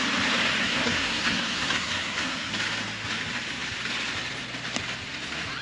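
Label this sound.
wind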